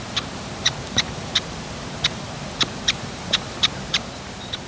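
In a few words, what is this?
bird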